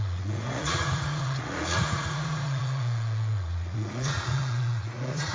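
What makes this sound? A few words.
car engine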